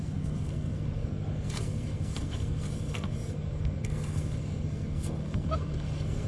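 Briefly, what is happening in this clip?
A steady low machine drone, with a few sharp taps as soldier bricks are knocked down into line with a trowel.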